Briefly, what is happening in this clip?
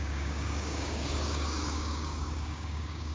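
Cars passing on a wet road, their tyres hissing.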